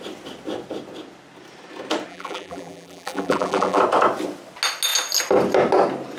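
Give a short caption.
Metal workshop parts handled on a wooden workbench: a steel shaft, a flanged bearing housing and a screwdriver knock, click and scrape at irregular intervals.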